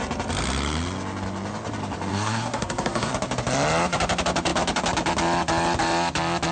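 A vehicle engine being revved: the pitch rises and falls in several pulls, then is held high with a fast pulsing exhaust note that cuts off shortly before the end.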